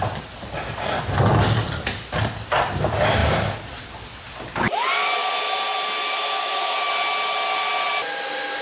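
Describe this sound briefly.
Plastic knocks and clicks as a hose is fitted to a Ridgid shop vac with a Dustopper cyclone separator on a bucket.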